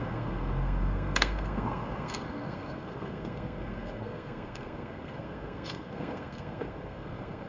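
A handful of light, sharp clicks and taps from small hard objects being handled: a double click about one and a half seconds in, then single clicks spread through the rest.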